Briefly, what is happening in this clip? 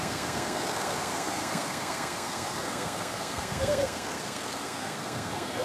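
Sea surf breaking and washing up a sandy beach, a steady rushing.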